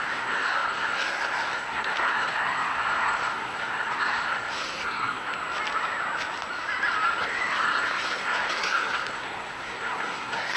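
A large flock of geese honking, many calls overlapping into a steady chatter throughout.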